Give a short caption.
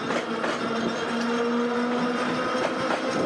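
Seaton Tramway electric tram running on its rails, wheels clattering and clicking over the track and pointwork.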